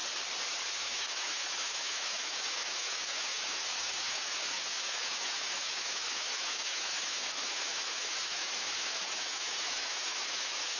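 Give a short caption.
Steady, loud hiss of slipstream rushing over an outside-mounted camera's microphone on the cowling of a TL-Sting light aircraft in flight, wind noise with no engine or propeller tone standing out.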